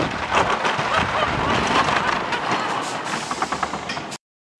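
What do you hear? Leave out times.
Wooden roller coaster train rumbling and clattering over the track with many sharp clicks, getting quieter as it slows into the station.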